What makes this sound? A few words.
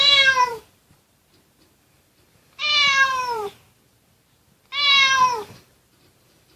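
cat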